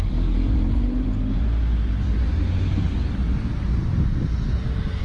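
Cars driving past close by, their engines and tyres on the road, over a steady low rumble. A brief engine hum stands out about half a second in.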